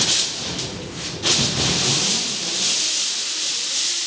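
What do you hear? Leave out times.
Rain falling in a steady, loud hiss.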